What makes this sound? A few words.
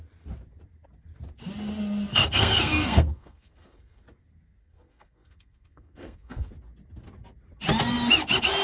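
cordless drill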